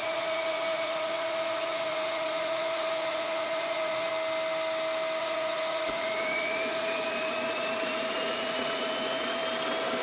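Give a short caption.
A homemade turbocharger gas turbine jet engine running with a loud, steady rushing roar and a steady hum.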